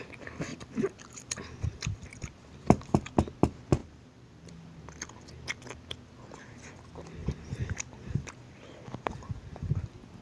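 Irregular clicks, taps and rustles of toys being handled close to the microphone: a toy shark bumping and rubbing against a plush Mickey Mouse, with a cluster of sharp knocks about two and a half to three and a half seconds in.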